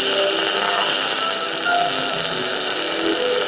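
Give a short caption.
Barlow Wadley XCR-30 Mark 2 shortwave receiver playing a weak AM broadcast signal through its speaker, buried under steady hiss and hum, with only faint traces of programme audio.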